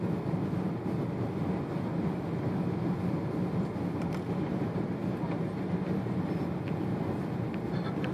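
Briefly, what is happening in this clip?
Steady cabin noise inside a Boeing 747-400 on approach: engine and airflow rumble heard from a window seat over the wing, with the flaps extended.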